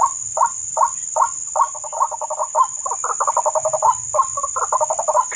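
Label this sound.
waterhen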